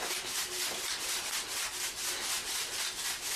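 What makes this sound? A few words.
shaken bottle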